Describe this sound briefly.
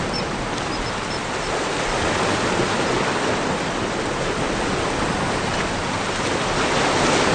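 Ocean water washing at a pier, from a stock ambience recording.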